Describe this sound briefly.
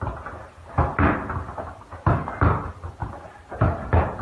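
Football being tapped, stopped and bounced off a tiled floor during dribbling moves.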